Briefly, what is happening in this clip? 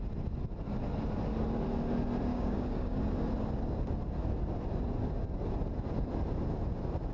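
ATV engine running under way, heavily buffeted by wind on the microphone; the engine note rises a few times as the quad accelerates.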